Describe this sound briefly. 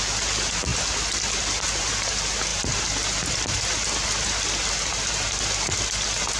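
Rain falling on forest leaves: a steady hiss with sharp drips and taps scattered at irregular intervals.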